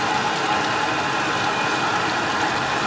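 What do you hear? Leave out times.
A stream of water pouring into a steaming stainless-steel stock pot of bone broth, a steady splashing hiss over the even hum of kitchen machinery.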